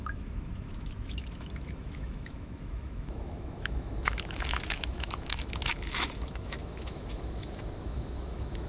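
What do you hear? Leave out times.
Camp cooking sounds: a foil packet rustles and its contents are poured into a stainless-steel cup, in two bouts of crackling, with a few sharp metal clinks and knocks of cookware.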